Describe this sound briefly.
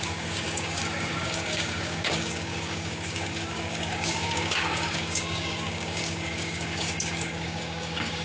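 Thick tomato-onion Manchurian gravy bubbling at a rolling boil in a pan, with a few short plops and clicks as fried Manchurian balls are dropped in by hand. A steady low hum runs underneath.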